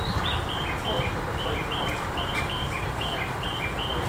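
A run of short, clear bird-like chirps, higher notes alternating with slightly lower ones about two to three times a second, over a steady low rumble of station background noise.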